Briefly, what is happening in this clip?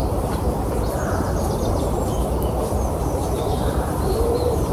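A bird cooing.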